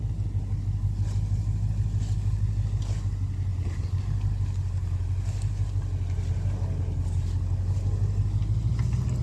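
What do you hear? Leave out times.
Range Rover Classic's 3.9-litre V8 engine running steadily at low speed off-road, its pitch rising and falling a little with the throttle.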